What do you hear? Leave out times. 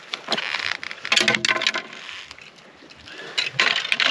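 Plastic ice skimmer breaking up and scooping skim ice and slush out of an ice-fishing hole.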